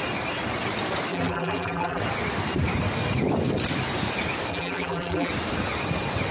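Steady rush of floodwater and rain, with a brief louder stretch about three seconds in.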